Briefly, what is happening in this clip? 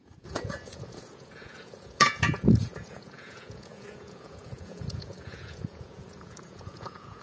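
A metal pot of stew boiling over a wood fire.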